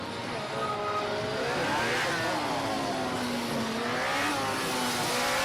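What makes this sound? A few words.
motorcycle engine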